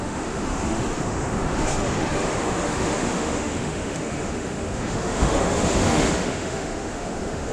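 Ocean surf breaking and washing up a sandy beach, with wind buffeting the microphone. The wash swells louder about one and a half seconds in and again around five and a half seconds in.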